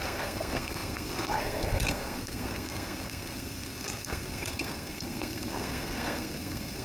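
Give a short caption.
Scattered metallic clinks and knocks as an MB-750 steel foot trap, its cable and a rebar drowning rod are handled.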